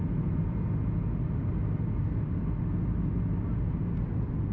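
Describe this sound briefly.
Cabin noise inside a Boeing 737-800 on final approach: a steady rumble of its CFM56 engines and rushing air.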